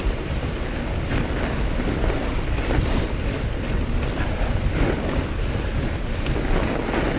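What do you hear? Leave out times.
Steady low rumble of wind on the microphone and fat-bike tyres rolling over snow.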